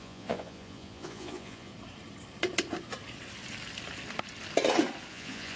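Chicken curry sizzling as it fries in a steel kadai, with a spatula knocking and scraping against the pan a few times; the hiss of the frying grows stronger in the second half, and the loudest knock comes about four and a half seconds in.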